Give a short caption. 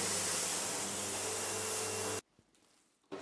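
Pressure washer running, its pump motor humming under the hiss of the water jet as it rinses the inside of a stainless boil kettle after caustic cleaning.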